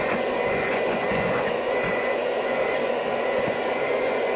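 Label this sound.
hand mixer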